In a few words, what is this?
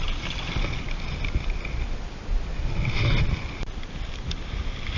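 wind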